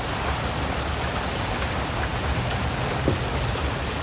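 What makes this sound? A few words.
background noise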